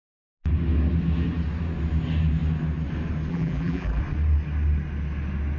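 Two small fixed-wing planes flying overhead, their engines droning steadily. The sound cuts in abruptly less than a second in, after silence.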